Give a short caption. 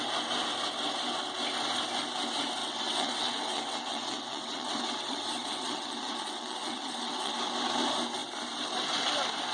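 Groundnut stripping machine running steadily, a constant mechanical drone from its turning bar drum as peanut plants are held against it to strip off the pods.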